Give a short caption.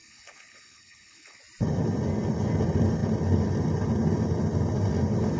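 A pan of salted water with eggs in it, heating on the stove, with a steady hissing rumble.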